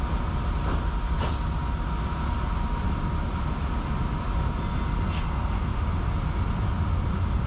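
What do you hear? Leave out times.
2010 Kinki Sharyo light rail car running along the track, heard from on board: a steady low rumble of wheels on rail.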